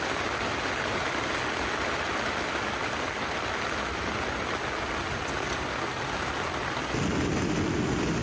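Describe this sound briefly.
Steady rain falling on a tent tarp, with many separate drops ticking on the fabric.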